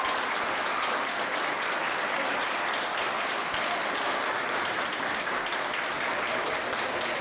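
Crowd applauding: dense, steady clapping that eases off slightly toward the end.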